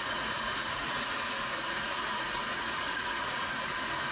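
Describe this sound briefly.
Kitchen faucet running in a steady hiss of water into the Keurig K-Compact's plastic water reservoir, filling it.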